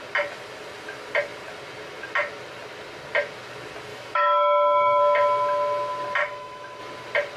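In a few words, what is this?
clock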